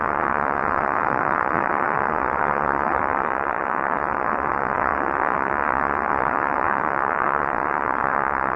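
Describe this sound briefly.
Large audience applauding steadily, heard through an old, muffled tape recording.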